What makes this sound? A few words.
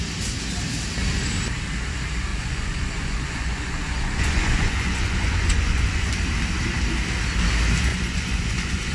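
cleaver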